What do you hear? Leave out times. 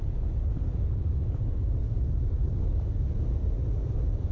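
Wind rumbling steadily on the microphone over the wash of surf breaking along the beach.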